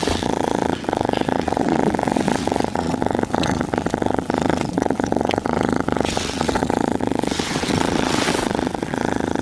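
Kitten purring steadily, close up against the microphone.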